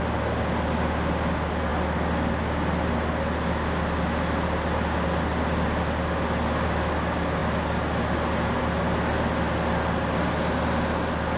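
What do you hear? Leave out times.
Van's RV-10 light aircraft's piston engine and propeller running steadily in flight, a loud, even drone that does not change.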